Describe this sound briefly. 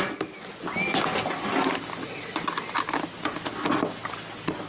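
A steel bolt and nut being fitted through a plastic MaxTrax recovery board and tightened with a ratchet spanner: scattered metal clinks and clicks, with scraping and handling of the board in between.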